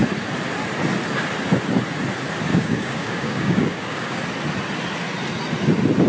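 Strong storm wind and rain, a steady loud hiss with irregular low gusts buffeting the microphone.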